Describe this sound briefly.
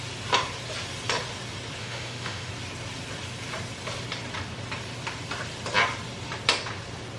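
Cooking at the stove.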